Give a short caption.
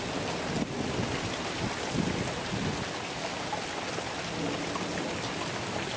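Steady rain falling.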